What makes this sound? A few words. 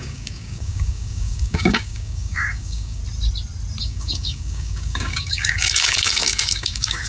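water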